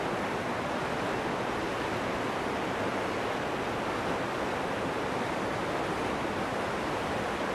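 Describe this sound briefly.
Tall waterfall pouring down a rock face onto rocks below.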